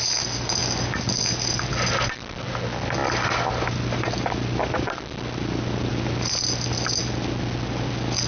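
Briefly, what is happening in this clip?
A young kitten purring while it grapples a knitted toy on a shaggy rug, with scuffs, rustles and sharp little clicks from paws and claws, and a few short high-pitched sounds.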